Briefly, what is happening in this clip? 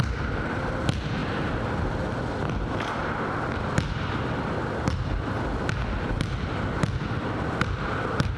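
Basketball bouncing on a hard court.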